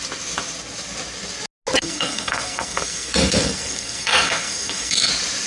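Wooden spoon stirring onions, tomato and meat as they fry in oil in a stainless steel pot, with a faint sizzle and small clicks. Three sharper knocks come in the second half.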